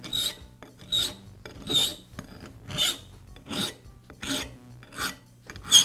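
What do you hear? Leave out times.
Hand file rasping back and forth across the cut end of a coiled steel drain auger cable held in a vise, deburring the cut.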